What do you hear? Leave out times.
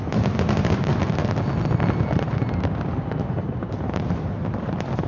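Large fireworks display: a dense, unbroken barrage of aerial shell bursts and rapid crackling over a constant low rumble.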